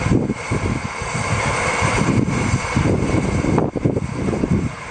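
Miniature steam locomotive standing in steam, hissing steadily with a faint high steady tone in the hiss, over an irregular gusty low rumble.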